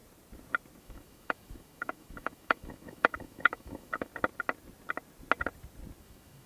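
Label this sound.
fishing reel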